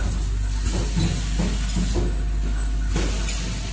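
Vibratory bowl feeder of an O-ring packaging machine running with a steady low hum, the rubber O-rings being shaken along its track. Several short clicks and knocks from the machine come through the hum.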